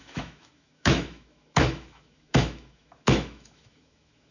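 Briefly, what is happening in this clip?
Kitchen knife chopping through the hard stalk end of an ear of corn onto a wooden cutting board.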